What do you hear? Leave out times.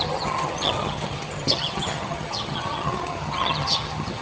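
A ridden horse walking on an arena's sand: soft hoofbeats and tack, with sharp clicks coming irregularly.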